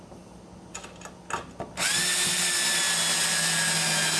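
A few light clicks, then about two seconds in a cordless drill/driver starts and runs at a steady whine, driving a 5/8-inch screw, until it stops abruptly.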